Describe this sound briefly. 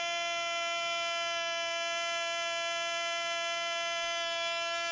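MP Jet .061 model engine, being broken in, running steadily at full speed on a test stand with its propeller, a high-pitched buzzing whine at about 20,500 rpm.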